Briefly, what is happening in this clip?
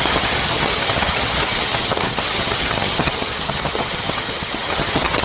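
Mountain bike ridden down a dirt and leaf-litter forest trail: a steady rush of wind and tyre noise, broken by many sharp clicks and rattles as the bike jolts over the ground.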